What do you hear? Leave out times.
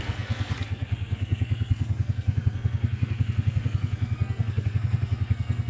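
Yamaha Virago's air-cooled V-twin engine running steadily on a single carburettor fed through a 3D-printed adapter manifold. It runs well.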